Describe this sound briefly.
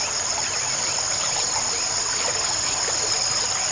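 Steady high-pitched insect chorus, with soft water sloshing and a few small splashes from wading through shallow stream water.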